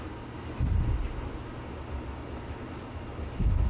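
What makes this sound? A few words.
room hum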